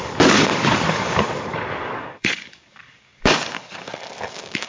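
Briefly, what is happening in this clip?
A homemade 25-shot firework cake firing: a long string of sharp bangs, many trailed by a drawn-out rush of noise.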